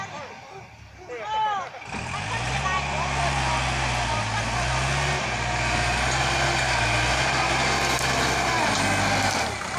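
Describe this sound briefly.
Kubota L5018 tractor's diesel engine running under load as it grades soil.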